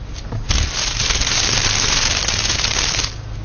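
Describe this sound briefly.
Dragonfly wings whirring.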